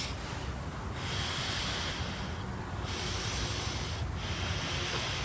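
A person breathing faintly through the nose close to the microphone: four breaths in a row, each about a second and a half long.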